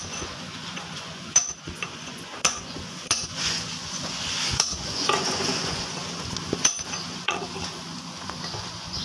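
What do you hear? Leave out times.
Hammer and chisel tapping on a flour-mill millstone, dressing its grinding grooves.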